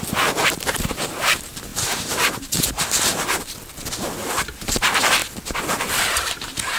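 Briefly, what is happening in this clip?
Close-miked hand-made ASMR sounds: irregular taps and clicks mixed with scratchy rubbing.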